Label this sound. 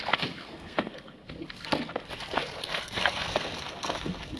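water splashing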